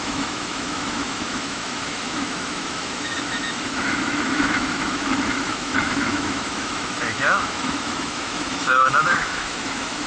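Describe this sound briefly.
Hands digging through loose beach sand for a metal-detector target over a steady background hiss.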